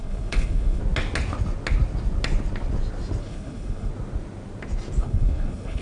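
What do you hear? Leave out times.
Chalk writing on a chalkboard: a run of short, irregular taps and scratches as the letters are formed.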